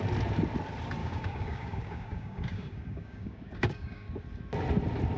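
Golf buggy driving along, a steady low rumble of its motor and tyres, with a sharp knock about three and a half seconds in.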